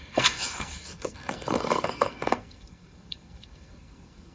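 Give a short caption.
Thick paper pages of a hardcover book rustling and sliding as a page is handled and turned over.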